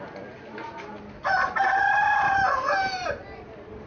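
A rooster crowing once, starting about one and a half seconds in: one long call of nearly two seconds that drops in pitch at the end.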